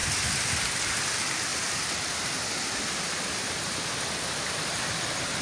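Steady rush of water from a waterfall tumbling over rocks, an even hiss with no change.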